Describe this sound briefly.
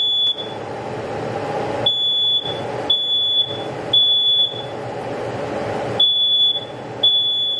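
Smoke alarm going off, sounding short high beeps in groups of three with a pause between each group, set off by smoke from peppers charring over open gas flames.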